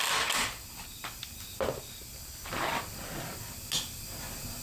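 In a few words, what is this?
power drill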